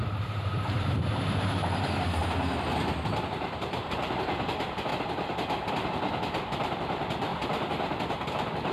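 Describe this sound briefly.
EMD WDP4D diesel locomotive passing close below.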